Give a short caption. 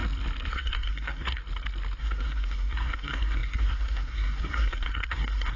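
Mountain bike descending a rough forest trail at speed, heard close up: a loud, steady rumble of wind and trail on the microphone, with frequent knocks and rattles from the bike over stones and roots.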